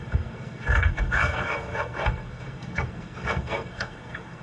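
Laser head of a Creality Falcon 2 engraver being handled onto its dovetail carrier mount: a series of light clicks, knocks and rubbing, busiest about a second in.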